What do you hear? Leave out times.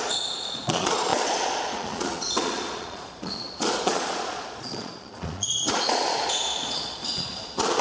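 Squash rally: the ball struck by the rackets and smacking off the court walls many times, each hit ringing briefly in the court, with shoes squeaking on the wooden floor between the hits.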